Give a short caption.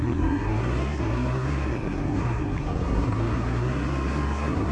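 Yamaha YFZ450R quad's single-cylinder four-stroke engine under racing throttle, its pitch climbing and dropping again and again as the rider accelerates, shifts and backs off, heard from on board.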